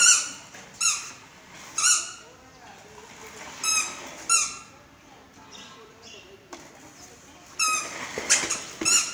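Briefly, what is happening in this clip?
A string of short, high squeaks, each at the same pitch, from a baby pushing along in a plastic walker.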